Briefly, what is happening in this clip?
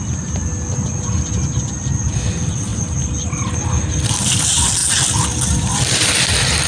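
Outdoor rice-paddy ambience.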